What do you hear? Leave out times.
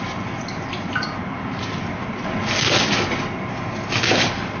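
A kitchen knife chopping through a bunch of nanohana (rapeseed blossoms) onto a wooden cutting board.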